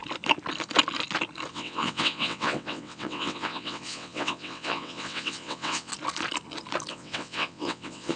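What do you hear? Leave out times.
Close-miked eating sounds of a person chewing kimchi stew and rice: wet chewing with soft crunches and mouth clicks.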